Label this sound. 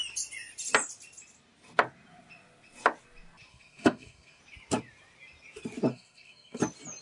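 knife chopping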